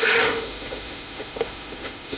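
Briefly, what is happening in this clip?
Can of low-expansion spray foam insulation hissing in short, repeated spurts as foam is squirted through its straw nozzle into a hole in a door.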